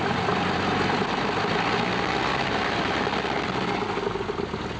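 Cabin noise of a Cessna Skyhawk II's four-cylinder Lycoming piston engine and propeller running steadily at low power. The engine note settles into a steadier low throb near the end.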